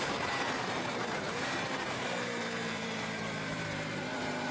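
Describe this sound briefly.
Racing motorcycle engine heard from on board at speed.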